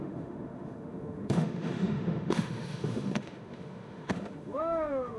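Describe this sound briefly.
Aerial fireworks going off overhead: about seven sharp bangs at irregular intervals.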